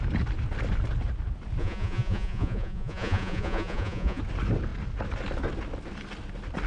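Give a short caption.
Mountain bike riding fast along a dirt flow trail: a heavy rumble of wind buffeting the microphone, with tyre noise and scattered clicks and knocks of the bike rattling over the trail.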